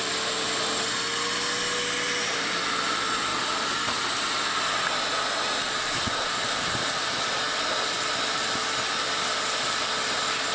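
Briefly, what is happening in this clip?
Electric vacuum running steadily as one even whine while it sucks dirt and mouse-nest debris off the top of an engine.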